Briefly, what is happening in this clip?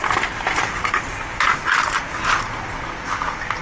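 Plastic toy car pushed by hand over grit and small stones on concrete: scattered small crunches and clicks at irregular intervals as its wheels and body scrape through the gravel.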